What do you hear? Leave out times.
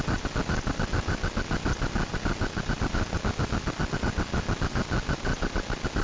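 Steady static and hiss from an open audio feed with no one talking, with a thin high whine running through it.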